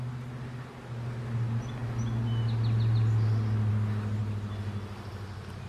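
A motor vehicle's engine hum passing by, swelling to its loudest about halfway through and fading again, with a few faint bird chirps.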